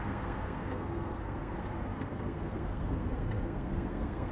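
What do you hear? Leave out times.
Steady road-traffic noise from cars on the multi-lane road beside the path, swelling now and then as vehicles pass.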